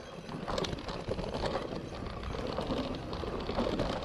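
Mountain bike ridden down a rough dirt trail: tyres running over dirt and roots with a continuous clattering rattle and many sharp knocks from the bike. The rider calls the bike so rattly that he wants a chain link taken out, putting it down to a chain slapping about.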